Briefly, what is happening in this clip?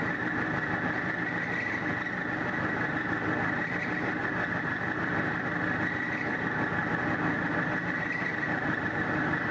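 Milling machine spindle turning an end mill at about 350 RPM as it roughs a wrench flat into a round metal part. A steady whine of the cutter and spindle.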